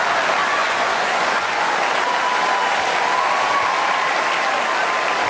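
Studio audience applauding steadily after a comedian's punchline.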